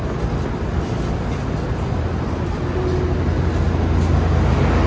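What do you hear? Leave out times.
Running noise inside a Toei 6500-series subway car: a steady low rumble of the train moving along the track.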